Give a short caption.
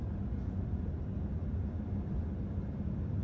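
Boeing 787-9 at takeoff power heard inside the cabin: a steady, loud low rumble from the GEnx engines and the takeoff roll.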